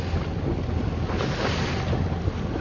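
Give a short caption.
Wind buffeting the microphone and choppy lake water slapping against the side of a fishing boat.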